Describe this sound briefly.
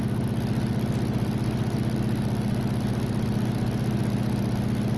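Washing machine running: a steady low motor hum over an even wash of noise, unchanging in pitch and level.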